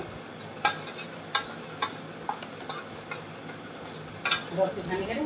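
Metal spoon clinking and scraping against a stainless steel plate while rice is eaten, a string of short clinks about every half second.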